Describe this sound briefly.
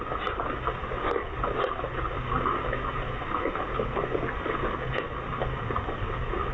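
Steady hiss with many scattered clicks and crackles: night-time outdoor ambience picked up by a CCTV camera's microphone.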